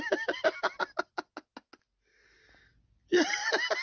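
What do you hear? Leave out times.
A person laughing in two bouts, each a quick run of breathy 'ha' pulses that slow down and fade.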